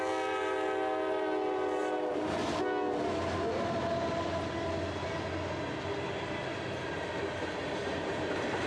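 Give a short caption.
Empty CSX coal train led by GE AC4400CW-type diesel locomotives approaching and passing, their engines droning and growing steadily louder as they near.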